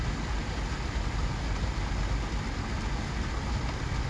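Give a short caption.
Small garden rock waterfall splashing steadily into a shallow pond.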